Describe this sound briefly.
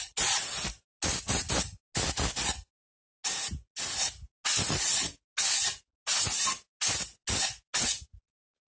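Compressed-air blow gun giving about a dozen short blasts of hissing air, one after another, over a milled aluminium part and the machine vise holding it.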